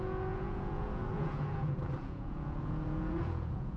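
Straight-piped exhaust of a tuned twin-turbo V8 BMW M6 Gran Coupe pulling hard under full acceleration. The engine note rises as the revs climb, breaks about one and a half seconds in, and climbs again until near the end.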